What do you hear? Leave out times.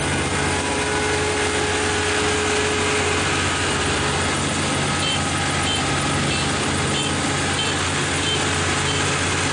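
Kubota ER447 combine harvester running steadily while harvesting rice: a constant engine hum under a dense mechanical hiss.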